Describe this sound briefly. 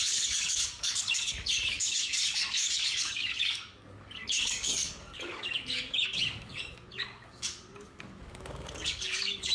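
A flock of budgerigars chattering, with many birds warbling and chirping at once. The chatter comes in long stretches broken by a few brief lulls.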